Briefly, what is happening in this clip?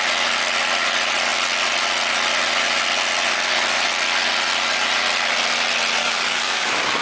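Kohler 135 kW standby generator set's Cummins G-855 natural-gas engine running steadily at constant governed speed while producing power.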